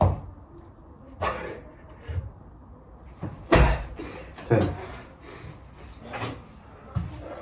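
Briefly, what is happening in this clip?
Thuds and slaps of a person doing burpees with push-ups on a floor mat: hands and feet landing as he drops down and jumps back up, with hard breathing between.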